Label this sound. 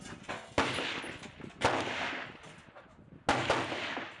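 rifle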